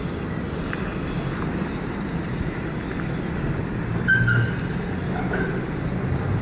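Heavy diesel machinery running steadily with a low drone, with a brief high squeal about four seconds in.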